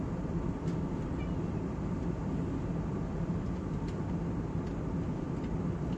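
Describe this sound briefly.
Jet airliner in cruise heard from inside the cabin: a steady rush of airflow and engine drone, heaviest in the low end, with a faint constant hum over it.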